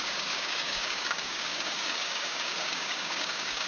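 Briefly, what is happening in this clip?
Steady splashing hiss of a small waterfall, thin streams of water falling over rock into a pool.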